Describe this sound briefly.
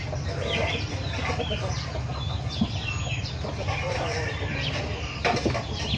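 Small birds chirping faintly and continuously, many short overlapping calls, over a low steady background hum.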